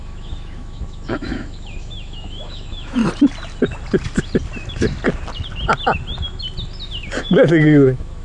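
Voices of people talking out of shot in short, scattered bursts, one louder just before the end, with a bird singing in a thin, wavering high line through the middle.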